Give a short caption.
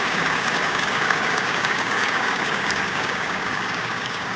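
Audience applauding.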